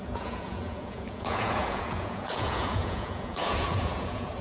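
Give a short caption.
Badminton rackets striking a shuttlecock in a singles rally.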